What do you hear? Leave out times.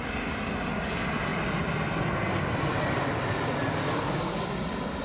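Twin-engine jet airliner on final approach to land, passing low overhead.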